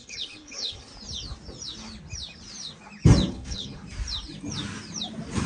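A flock of young poultry peeping: many quick, high, falling chirps overlapping, with a brief louder noise about two and a half seconds in.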